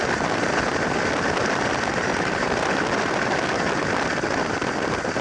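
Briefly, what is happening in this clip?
Wind rush on the microphone of a camera riding on a moving motorcycle, mixed with the sound of the bike underway. It is loud and steady.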